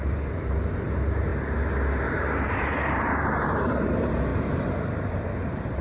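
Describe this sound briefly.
Outdoor street noise with a steady low rumble, like wind on the microphone.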